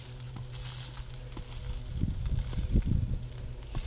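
Rustling and dull low thumps, starting about two seconds in, as a freshly dug potato plant with its tubers hanging from the roots is handled and pulled up from the soil.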